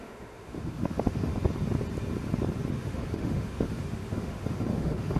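Aircraft engines running on a flight line: a steady low rumble with uneven rushing and buffeting over it, growing louder about half a second in.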